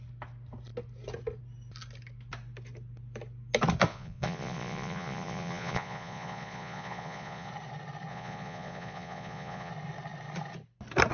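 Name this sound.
food processor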